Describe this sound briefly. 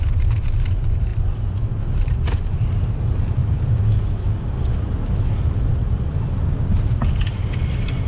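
Wind rumbling over the microphone of a camera carried on a moving bicycle, a steady low noise, with faint street traffic and a few light clicks.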